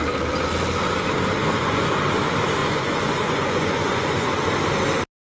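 Caterpillar wheel tractor scraper's diesel engine running steadily as the machine works, cutting off abruptly near the end.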